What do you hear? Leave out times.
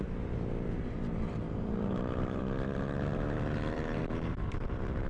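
Motor scooter riding at speed.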